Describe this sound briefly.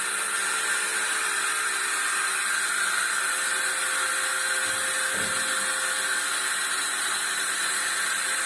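Milking machine's vacuum pump unit running steadily, a constant mechanical whine with a strong hiss.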